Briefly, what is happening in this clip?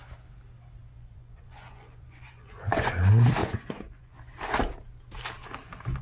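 Old paper embroidery transfer patterns rustling and crinkling as they are handled and leafed through in a wicker basket, in several short bouts with quiet gaps between.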